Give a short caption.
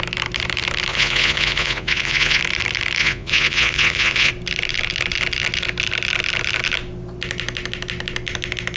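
Fast, continuous typing on a Cycle 8 mechanical keyboard fitted with HMX Ice Cendol switches, GMK Lime keycaps and case foam. The typing comes in long runs broken by short pauses.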